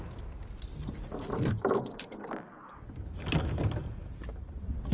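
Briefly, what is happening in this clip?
Keys jangling and a run of separate clicks and knocks from an AC Cobra's cockpit as the ignition key and dashboard switches are worked.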